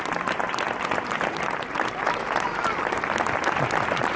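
Crowd applauding: many hands clapping in a dense, irregular patter.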